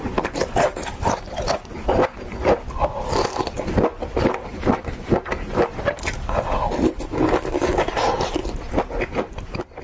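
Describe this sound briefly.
Close-miked chewing of cooked octopus tentacle: dense, loud, wet, sticky mouth clicks and smacking.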